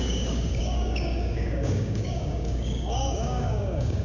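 Badminton play on a hardwood gym floor: short high squeaks of court shoes and a few sharp clicks of racket strikes, over the echoing hall chatter of players on the other courts.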